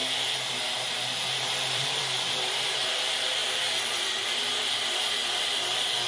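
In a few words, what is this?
angle grinder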